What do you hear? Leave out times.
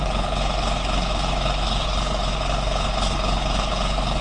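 LAZ A183D1 city bus's diesel engine idling steadily, with a constant low hum and a few fixed mid-range tones and no revving.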